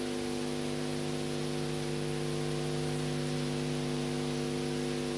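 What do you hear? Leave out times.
Steady electrical mains hum with a buzzy stack of overtones over faint hiss, unchanging throughout.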